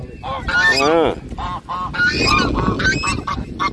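Domestic geese honking: a string of short calls in quick succession, with one longer call that rises and falls about a second in.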